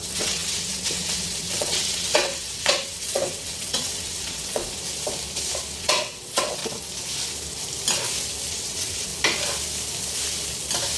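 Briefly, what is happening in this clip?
Rice frying in a steel wok with a steady sizzle, stirred and turned by a metal spatula that scrapes and clicks against the pan at irregular intervals.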